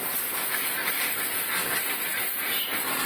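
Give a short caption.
Pressure washer spraying a jet of water onto a stripped motorcycle frame and engine.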